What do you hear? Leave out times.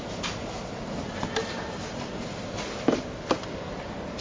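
Clicks of the front-panel rocker switch and mode push-buttons on an ANJING AJ-618C 12V/24V battery charger being pressed.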